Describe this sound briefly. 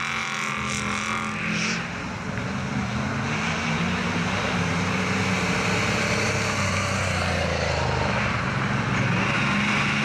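Off-road 4x4 rally cars driven hard across a muddy field one after another, engines revving up and falling back through the gears, with the rush of tyres churning dirt.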